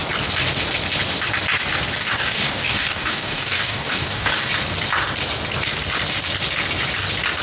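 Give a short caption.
Heavy rain falling on corrugated metal roofing.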